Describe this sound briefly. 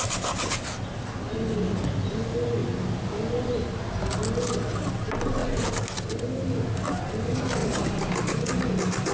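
Sandpaper rubbed back and forth along the rusted steel blades of small spring-handled sewing snips, scraping off rust in rapid strokes.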